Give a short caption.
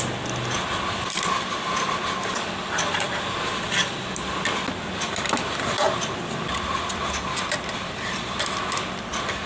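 Plastic Lego bricks clicking and snapping as pieces are handled and pressed together: scattered sharp clicks, a few louder snaps, over a faint steady hum.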